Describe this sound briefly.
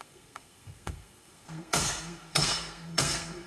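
Hammer blows on wood, driving nails into a timber frame.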